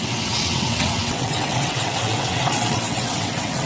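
Steady hiss of pork slices sizzling in a grill pan on a portable gas stove, with a low steady hum underneath.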